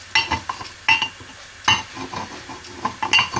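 Small steel parts clinking as Kydex rivet dies are handled and set into an arbor press plate: several sharp metallic clinks, irregularly spaced, each with a brief ring.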